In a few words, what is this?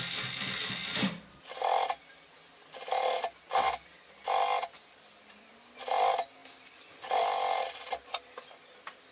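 sewing machine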